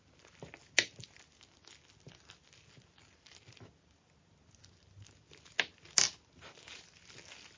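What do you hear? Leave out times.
Clear slime full of foam beads being stirred and squeezed by hand in a glass dish: crunchy, crinkly crackling with a few sharp clicks.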